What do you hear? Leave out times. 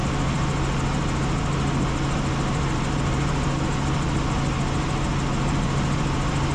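Helicopter running steadily: a constant low hum under a broad, even rushing noise of engine and rotors, unchanging throughout.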